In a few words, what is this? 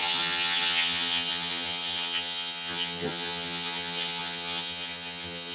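frying food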